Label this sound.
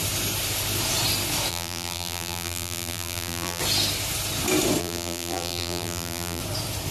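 deep frying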